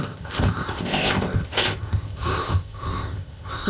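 Fast, heavy breathing through a gas mask, a rasping breath about every two-thirds of a second, with a few sharp clicks of handling in between.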